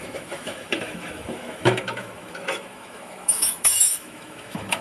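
Metal baking tray and oven rack clinking and knocking as the tray of cookie dough is handled with tongs and slid into the oven, with a short metallic scrape about three and a half seconds in. The knocks come about a second apart, the loudest about two seconds in.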